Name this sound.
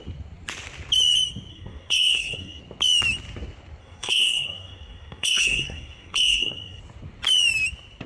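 firework battery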